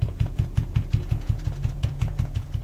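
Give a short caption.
Cotton ball dabbing ink through a paper stencil onto vinyl card on the desk.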